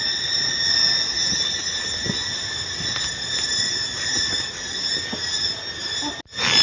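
Insects singing in a steady, high-pitched drone. Near the end it breaks off and returns as short pulsing bursts, with a soft knock among them.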